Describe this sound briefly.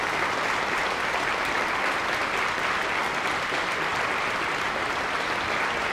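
Concert audience applauding, starting suddenly and holding steady.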